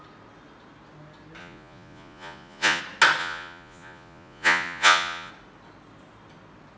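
Two pairs of sharp knocks on the aluminium window frame as it is being fitted, each knock ringing out briefly: one pair about three seconds in, the other about a second and a half later.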